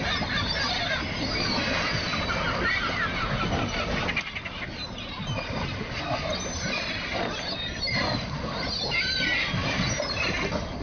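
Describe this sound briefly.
A large flock of gulls calls over and over at once, a constant high squealing and squawking with wings flapping. Now and then sea lions crowding in the water give a low grunt.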